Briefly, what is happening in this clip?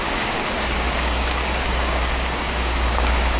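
Mountain stream water rushing steadily over rocks.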